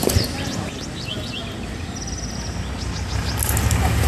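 Outdoor ambience: a few faint short bird chirps and a brief rapid high trill, with a low rumble building near the end.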